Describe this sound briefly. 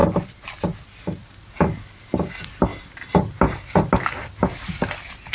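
Hands patting, pressing and tucking soft pie dough into a metal baking pan.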